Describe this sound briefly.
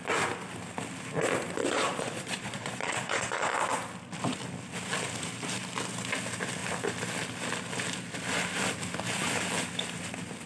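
Black plastic mailer bag crinkling and crackling as hands pull and work it open.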